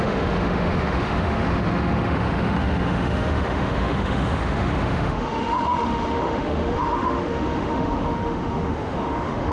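A loud, steady rushing noise like wind or surf. About halfway through, a faint wavering tone comes in over it, and it all cuts off suddenly shortly before the end.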